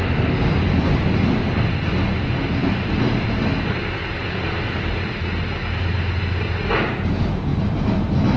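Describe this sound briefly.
CSX freight train's autorack cars and boxcars rolling past, a steady heavy rumble with wheels clacking over the track.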